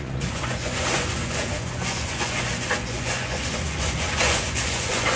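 Ninja countertop air fry oven running while it preheats, a faint steady fan whir and hum. A soft tap about four and a half seconds in.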